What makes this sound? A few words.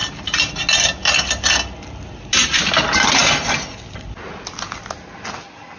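popcorn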